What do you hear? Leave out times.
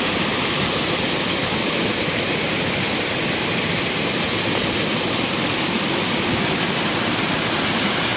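Mountain stream tumbling down small cascades over rocks: a steady rush of falling water.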